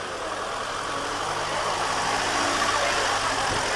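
Vintage 1930s Citroën saloon's engine running at low speed as the car rolls slowly by, growing gradually louder as it draws near.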